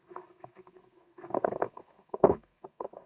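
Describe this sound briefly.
Hands handling a CRT TV chassis board and its wires.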